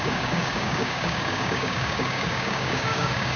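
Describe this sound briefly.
Utility bucket truck's engine running steadily as the truck drives slowly past.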